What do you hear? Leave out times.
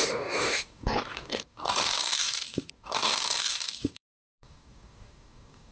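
Close-miked biting and chewing of soft Korean fish cake (eomuk), about six loud wet bites and chews in a row.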